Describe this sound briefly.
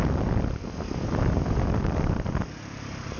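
Small single-cylinder four-stroke pit bike engine running while riding along, its loudness rising and falling repeatedly as the throttle opens and eases, with wind noise on the helmet-mounted microphone.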